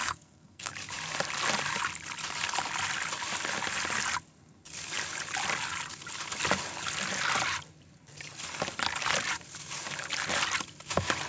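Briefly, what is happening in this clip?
Soaked red dirt chunks squeezed and crumbled by hand in a tub of water, with gritty crumbling and water trickling, dribbling and sloshing back into the tub. The sound comes in irregular bursts with short pauses.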